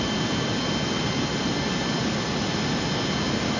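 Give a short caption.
Steady drone of a C-17 transport's four turbofan engines and airflow, heard from inside the cargo hold.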